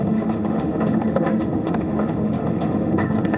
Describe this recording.
In an underground mine, a very big fan (diameter 3 meters) naturally turning with air.